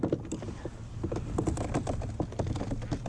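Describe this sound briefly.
Close handling sounds on a sit-on-top kayak.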